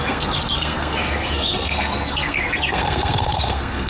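Small birds chirping and twittering over a steady low background hum. Near the end comes a short rasping noise.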